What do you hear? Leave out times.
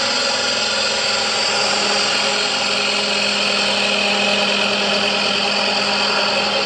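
3/8" bowl gouge cutting into the face of a spinning wooden bowl blank on a lathe, hollowing the interior.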